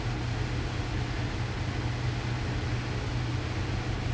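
Steady low hum with an even hiss over it, with no distinct knocks or clicks.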